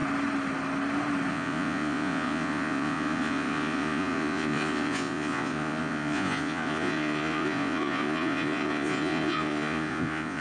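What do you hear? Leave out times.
Kobelco SK045 mini excavator's diesel engine running at a steady speed while its tracks crunch and clank over a dirt road, with scattered knocks from the undercarriage.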